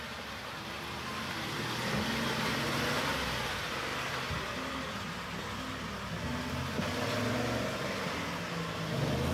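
Ford F-150 pickup's engine revving up and down as the truck climbs a slippery red-clay washout, with a few sharp knocks along the way.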